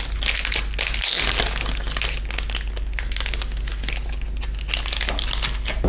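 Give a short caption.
Foil wrapper of a sealed baseball card pack crinkling as it is handled.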